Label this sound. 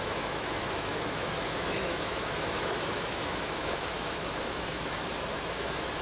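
rushing water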